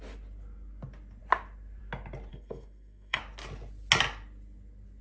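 Plastic dumpling press knocking and clacking on a stone worktop as it is pressed through rolled shortcrust pastry to cut a circle, then opened and lifted: a string of sharp taps, the loudest about four seconds in.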